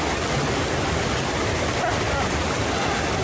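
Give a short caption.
Shallow, rocky stream flowing over stones, a steady wash of water noise.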